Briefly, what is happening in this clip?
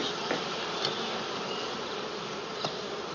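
Honeybees humming faintly and steadily around an opened wooden beehive, with a couple of faint taps.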